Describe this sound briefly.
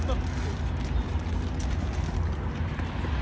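Steady outdoor background noise with a heavy low rumble and a few faint scattered clicks.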